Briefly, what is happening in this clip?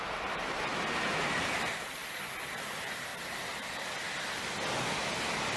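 Shinkansen bullet train passing close at high speed: a loud, steady rushing noise of wheels on rail and air.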